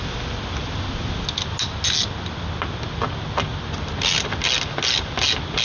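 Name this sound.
ratchet wrench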